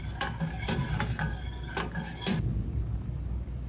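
Stainless steel ladle stirring agar-agar mixture in a stainless steel saucepan, clinking against the pan several times, roughly every half second. The clinks stop after about two and a half seconds, leaving a steady low hiss.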